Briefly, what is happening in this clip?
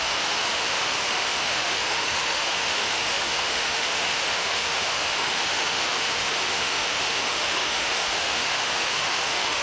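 Heavy hail and rain pouring down in a dense, even hiss with no breaks.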